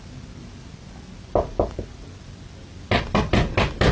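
Hand knocking hard on a door: three lighter knocks about one and a half seconds in, then a loud, quick run of four smacks near the end.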